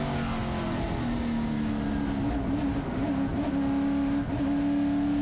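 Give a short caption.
Race car engine heard from inside the cockpit at full racing pace.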